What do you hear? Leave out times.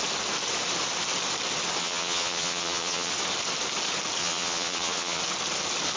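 Gentle rain falling steadily: an even hiss of rain with many small drop ticks, unchanging throughout.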